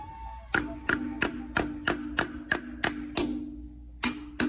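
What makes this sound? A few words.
mallet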